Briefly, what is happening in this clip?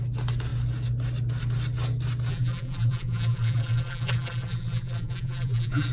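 Semogue 2000 boar-bristle shaving brush scrubbing lather over a stubbled face: a scratchy rubbing made of many small rasps. A steady low hum runs underneath.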